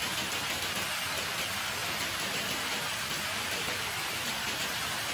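Steady rain falling on a wet concrete yard, an even hiss with no break.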